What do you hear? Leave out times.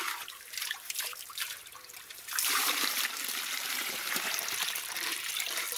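Water pouring and splashing as a container is filled.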